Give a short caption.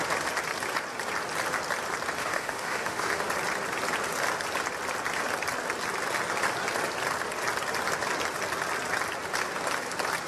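Large audience clapping steadily in a sustained ovation, a dense unbroken wash of applause.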